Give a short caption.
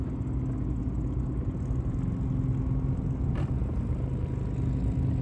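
Boat engines running steadily: a catamaran motoring on its one working engine, with an outboard-powered dinghy alongside.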